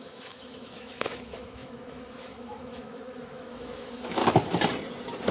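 Honeybees buzzing, a steady hum. In the second half, knocks and clatter of wooden hive bars and frames being handled and rummaged through.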